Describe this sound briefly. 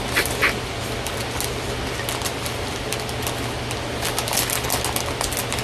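Small plastic bags of diamond-painting drills being flipped through by hand.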